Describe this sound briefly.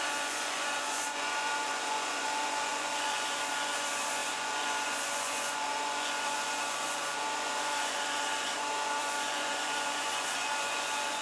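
Narrow vertical bench belt sander running steadily, with a wooden canoe yoke being shaped against the moving belt.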